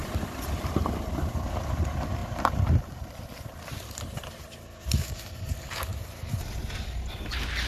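Hyundai Creta SUV driving slowly over a stony dirt track, with wind on the microphone. The low rumble swells louder twice, around three and around five seconds in.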